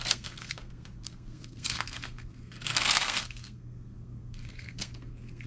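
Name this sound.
paper wrapper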